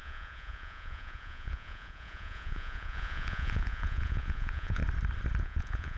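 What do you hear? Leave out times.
Wind buffeting the microphone on a mountain bike ride, with the bike rattling and knocking over rough trail throughout.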